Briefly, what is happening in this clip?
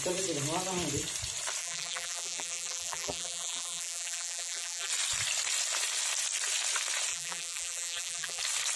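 Small masala-coated whole fish frying in hot oil in a pan.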